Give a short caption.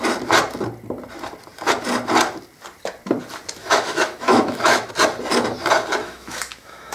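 Wooden rebate plane cutting a rebate along the edge of a wooden tabletop by hand: short, quick scraping strokes in runs as the blade takes shavings.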